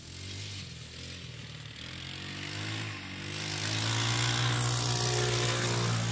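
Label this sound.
ATV engine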